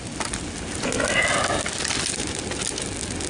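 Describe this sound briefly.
A freshly lit campfire of dry twigs and grass tinder burning with frequent sharp crackles and pops.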